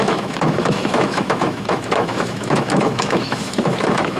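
Close-up chewing of an everything bagel with cream cheese: a quick, irregular run of mouth clicks.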